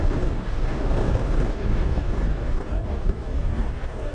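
Honda NC750X motorcycle riding along at a steady pace: a steady low rush of wind buffeting the microphone, mixed with the drone of the parallel-twin engine and the tyres on the road.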